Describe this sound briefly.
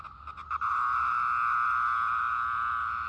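Periodical cicada held between the fingers buzzing its distress call: a steady buzz that comes in several long swells with short dips between them.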